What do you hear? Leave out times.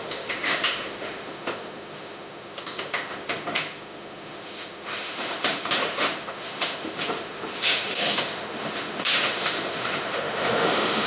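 Handling noises from loading sealing film into a cup-sealing machine.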